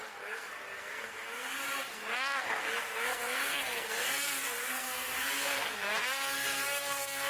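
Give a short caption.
Snowmobile engine revving, its pitch dropping and climbing again and again as the throttle is worked, with steadier stretches held at high revs.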